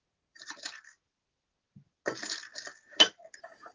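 Light clinking and rattling of small candy decorations being picked out of a small dish, in two short spells about half a second and two seconds in, ending with one sharp clink about three seconds in.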